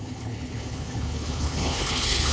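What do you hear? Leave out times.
A passenger bus's diesel engine running as the bus comes up the road and passes close by, with engine and tyre noise growing louder.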